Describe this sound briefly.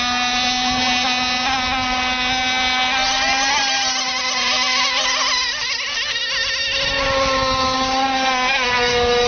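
Radio-controlled model speedboats running fast on the water, their small engines giving a loud, high-pitched drone. The pitch dips and climbs again several times as the boats slow for turns and speed up.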